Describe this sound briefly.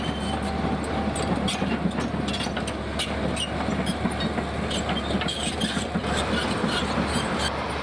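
Diesel excavator working on demolition: the engine runs steadily under a continual clatter of knocks and cracks from rubble and debris.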